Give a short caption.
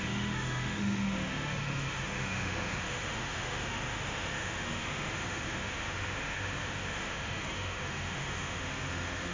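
Electric heat gun blowing steadily, a hot-air blower used to heat-shrink window tint film onto a car windshield.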